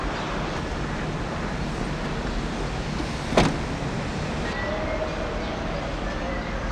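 Steady hum of road traffic in the open air, with one short sharp sound about three seconds in.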